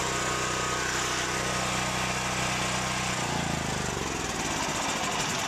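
Engine of a portable generator converted to run on natural gas, running steadily. About three and a half seconds in its sound shifts and it starts to run rough, with uneven firing growing toward the end, as the gas supply valve is closed and the engine is starved of fuel.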